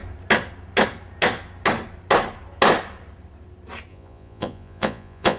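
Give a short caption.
Hand hammer driving nails into wooden framing studs.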